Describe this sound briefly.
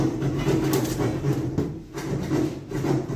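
Pencil scraping across a fibre-cement wall board as cutting lines are drawn along the metal studs.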